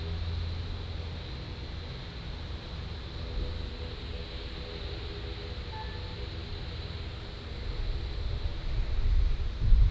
Taitung Airport, Taiwan - In the square outside the airport
In the square outside the airport
Taitung City, Taitung County, Taiwan, 30 October, ~12:00